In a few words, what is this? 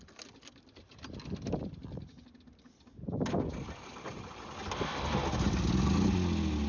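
car engine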